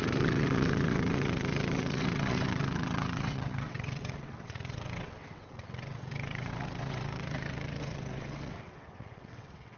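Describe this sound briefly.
Small 9 hp engine of an off-road go-kart, revving up and down as the kart drives around.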